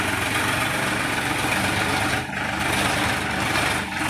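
Diesel tractor engine running steadily at low revs.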